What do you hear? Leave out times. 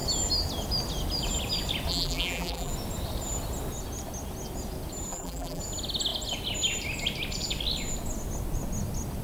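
Nature ambience.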